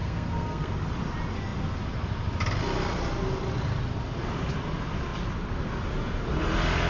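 City street traffic: a steady low rumble of running vehicles, with a louder wash of tyre and engine noise as a car passes close near the end.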